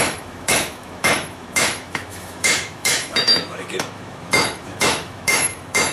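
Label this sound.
forging hammer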